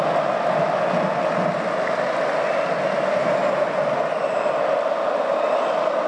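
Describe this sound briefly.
Large basketball crowd cheering in a packed indoor arena: a loud, steady wall of many voices with no let-up.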